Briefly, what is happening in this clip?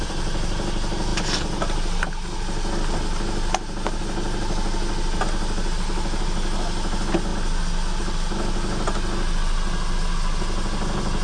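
Yamaha 115 outboard motor running at low speed with the boat under way.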